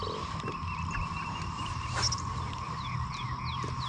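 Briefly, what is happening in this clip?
Frogs calling: repeated quick series of clicky chirps over a steady drone, with a low hum underneath.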